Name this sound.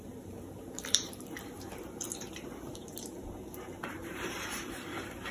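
slime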